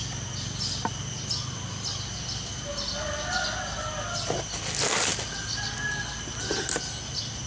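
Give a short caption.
Scattered clicks and knocks as an angle grinder and a cordless drill are handled on a wooden board, over a steady high insect drone. Chickens cluck faintly a few times.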